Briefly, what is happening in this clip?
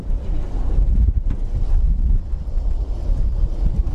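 Wind buffeting the camera microphone: a loud, uneven low rumble throughout.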